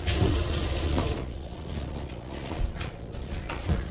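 Water running or pouring with a steady splashing hiss, loud for about the first second and a half and then fainter, with a few light knocks.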